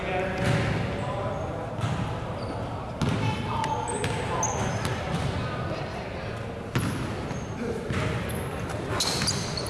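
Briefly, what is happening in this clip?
Basketball game in a large, echoing gym: a ball bouncing repeatedly on the wooden court.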